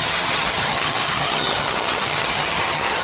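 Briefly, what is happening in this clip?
Double-headed Lionel postwar O-gauge steam locomotives pulling freight cars on three-rail track: a steady whir of the motors and wheels. It swells louder and fades as the train passes close by.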